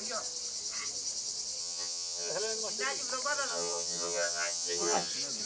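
Cicadas chirring steadily, a continuous high-pitched drone. From about two and a half seconds in, men's voices talk under it in the background.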